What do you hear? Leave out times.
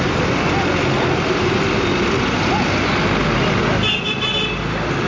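Heavy city road traffic: a steady mix of car, bus and motorcycle engines and tyres.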